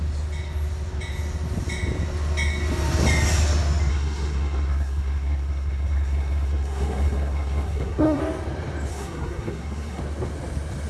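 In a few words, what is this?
passenger train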